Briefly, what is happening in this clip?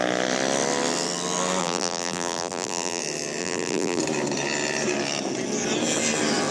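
Several 150 cc racing motorcycles, two-strokes and four-strokes together, revving through the corners, their overlapping engine notes rising and falling over and over as they brake and accelerate.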